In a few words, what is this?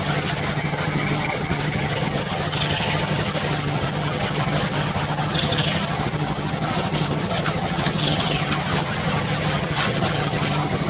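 insects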